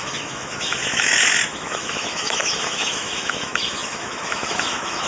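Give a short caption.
Tibetan mastiff gnawing on a bone: quiet chewing with a few sharp cracks.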